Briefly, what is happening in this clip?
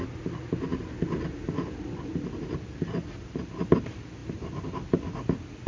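A pen nib scratching on a small paper card as a word is written out in short, irregular strokes; faint.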